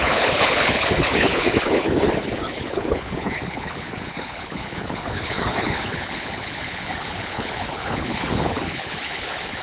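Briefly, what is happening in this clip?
Ocean surf breaking and washing against a concrete breakwater wall, the hiss of the white water swelling and easing in surges.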